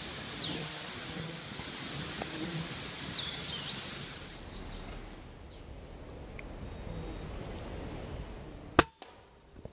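A single sharp crack about eight and a half seconds in: a shot from a .22 calibre Kalibrgun Cricket pre-charged pneumatic air rifle firing a pellet. Before it, steady outdoor hiss with a few short bird chirps.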